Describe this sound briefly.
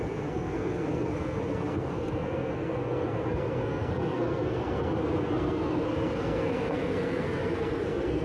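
DB class 111 electric locomotive hauling a double-deck regional train, rolling slowly past along the platform.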